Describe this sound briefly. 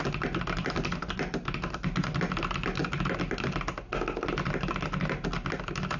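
Keychron K12 60% hot-swap mechanical keyboard typed on fast and continuously: a dense stream of key clacks broken by a few brief pauses, from the stock board with its hollow, unfoamed case.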